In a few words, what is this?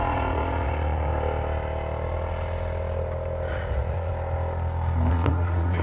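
model airplane engine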